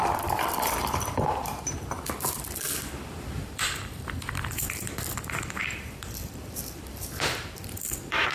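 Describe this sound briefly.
Hands handling a soft popsicle-shaped zippered pouch: scattered rustles, crackles and clicks, with a few sharp scraping pulls of its zipper.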